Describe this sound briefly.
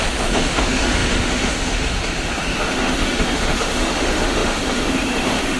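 Mountain bike riding fast down a dirt trail: a continuous rush of tyre noise on dirt, the bike rattling and wind across the microphone.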